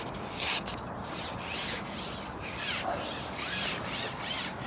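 Carbon fishing pole being shipped out hand over hand, its sections rubbing against the angler's hands as they slide, giving a run of rubbing, hissing strokes about once a second.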